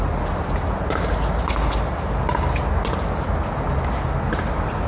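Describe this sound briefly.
Pickleballs being hit with paddles and bouncing on the court: an irregular string of sharp pops and taps, several with a short ringing note.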